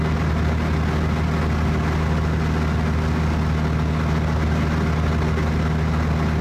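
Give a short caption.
Light aircraft's piston engine and propeller droning steadily, heard from inside the cabin.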